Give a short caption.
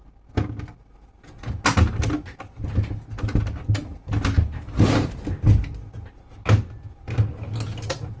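Irregular clicks, knocks and scrapes of plastic and sheet-metal parts as a disassembled VHS video recorder is handled and taken apart.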